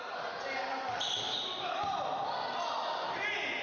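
A futsal ball thudding on a wooden sports-hall floor amid players' shouts, all echoing in the large hall.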